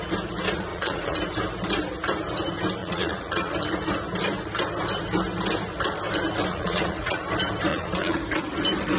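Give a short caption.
Automatic steel chain-link forming and welding machinery running: a rapid, rhythmic metallic clatter as wire is bent and closed into links.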